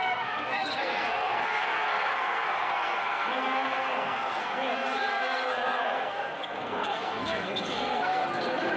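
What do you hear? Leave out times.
Basketball game sound in a large arena: the ball dribbling on the hardwood court and sneakers squeaking, over steady crowd noise and shouting.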